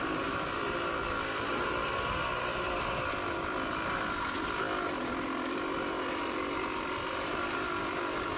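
Off-road motorcycle engine running steadily while riding a rough dirt trail, its pitch wavering a little with the throttle.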